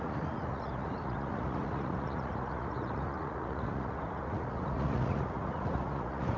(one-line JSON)
{"title": "Contención Island Day 50 inner south - Walking to the sounds of Contención Island Day 50 Tuesday February 23rd", "date": "2021-02-23 10:50:00", "description": "The Drive Moor Crescent Great North Road Grandstand Road\nWind\nsound is tossed and shredded\nby the gusts\nthe skylarks sings\nabove the gale\nJackdaws stay low\ndogwalkers wrapped against the weather", "latitude": "54.99", "longitude": "-1.62", "altitude": "65", "timezone": "Europe/London"}